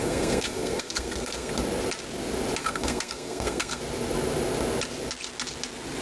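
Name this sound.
cat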